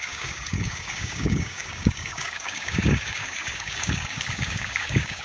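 Wind buffeting a phone microphone outdoors: irregular low thumps of gusts every half second to a second over a steady hiss.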